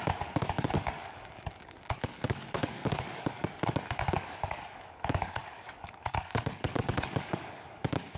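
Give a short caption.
Aerial firework shells bursting in a rapid, continuous barrage of the display's finale.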